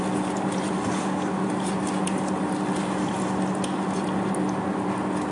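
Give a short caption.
Gloved hands squishing and turning chicken pieces in a thick mayonnaise marinade in a stainless steel bowl: a soft, wet patter of small squelches. A steady low hum runs underneath.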